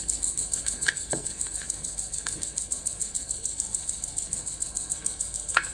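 Scattered small clicks and taps of a screwdriver working the M3 bolts that fasten the coax connector to a plastic balun case. Under them runs a steady, fast-pulsing high-pitched hiss.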